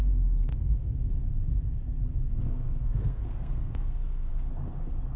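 Mazda MX-5 driving with its top down: a steady low rumble of wind, road and engine noise in the open cockpit, with two brief clicks, one near the start and one a little past the middle.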